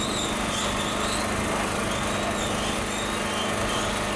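A loud, steady motor-like drone with a constant low hum.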